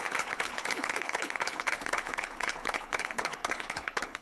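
A small group of people applauding with dense, fast hand clapping that thins out and grows fainter, dying away near the end.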